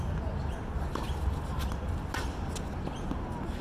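Tennis rally: a fainter pock of the ball being struck about a second in, then a loud, sharp racket-on-ball hit a little past halfway.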